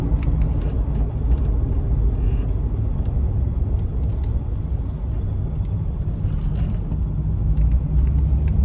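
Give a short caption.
Steady low rumble of a car being driven, heard from inside the cabin.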